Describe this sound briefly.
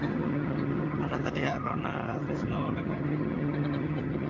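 Steady road and engine noise inside a car's cabin while driving at highway speed.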